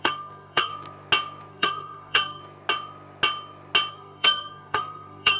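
Hand hammer striking red-hot steel on an anvil in an even rhythm, about two blows a second, each blow ringing with a clear metallic tone. The blacksmith is drawing out the hot steel to widen it for a rivet hole.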